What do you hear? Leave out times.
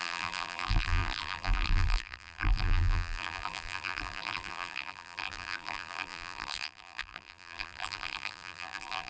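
Rain, sleet and hail striking a car's windshield and body: a steady wash with many irregular sharp ticks of pellets hitting the glass.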